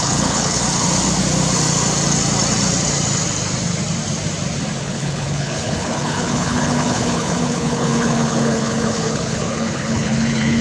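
A motor engine running steadily under a loud, dense noise, its low hum drifting slightly in pitch.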